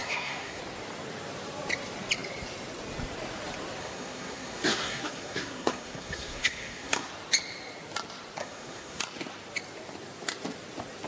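Badminton rally in a large indoor hall: sharp racket strikes on the shuttlecock and short squeaks of shoes on the court, coming thick and fast from about four and a half seconds in, over the hall's steady crowd hum.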